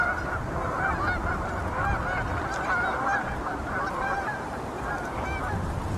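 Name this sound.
goose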